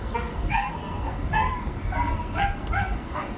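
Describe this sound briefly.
An animal calling repeatedly.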